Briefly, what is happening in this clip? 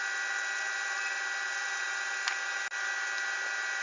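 Steady hum with several high, unchanging whining tones over a faint hiss, with no change in speed or pitch.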